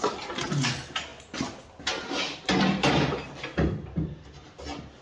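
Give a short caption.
Clattering knocks and scraping as a miter saw is set down and shifted on a wheeled steel frame made from a commode chair.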